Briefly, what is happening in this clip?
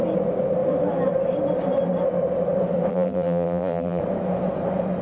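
Nagoya subway train standing still at a station platform, heard from inside the car: a steady hum from its onboard equipment, with a low drone under a stronger mid-pitched tone.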